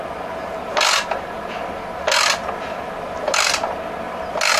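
Ratchet wrench clicking in four short bursts about a second apart: the return strokes of short pulls on a stiff turbo fitting that doesn't turn freely.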